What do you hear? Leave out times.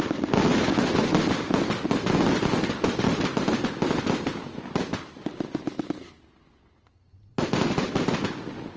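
138-shot consumer fireworks cake firing rapid volleys of shots and crackling.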